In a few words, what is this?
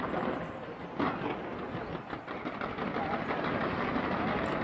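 fireworks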